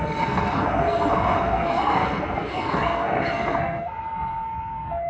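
A passenger train's coaches rush past at a level crossing, the wheel noise swelling about once a second. Under it a level-crossing warning alarm alternates between two notes, each held about a second. The train noise falls away about three and a half seconds in, leaving the two-note alarm, which stops abruptly near the end.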